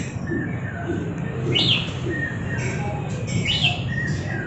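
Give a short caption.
Birds calling.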